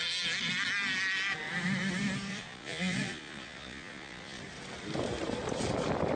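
Motocross dirt bike engines on a track: at first distant, revving with a wavering pitch. Then one bike's engine grows loud as it comes past close by near the end.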